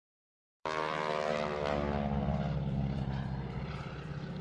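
Aerobatic biplane's propeller engine, loud from a sudden start about a second in, dropping in pitch as it passes low and then holding steadier and slowly fading as it climbs away.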